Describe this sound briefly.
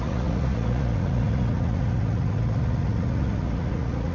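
Diesel engine of a Peterbilt 379 semi truck under way.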